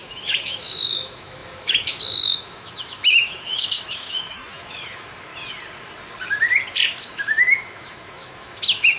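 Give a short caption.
Songbirds chirping and calling, with short whistled sweeps and trills.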